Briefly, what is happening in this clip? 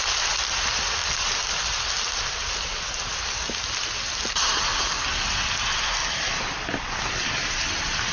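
Food frying in a pan.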